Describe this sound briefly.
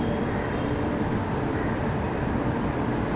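Steady rumbling background noise.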